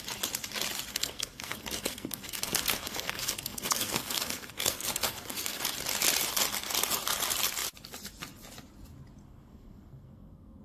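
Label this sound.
paper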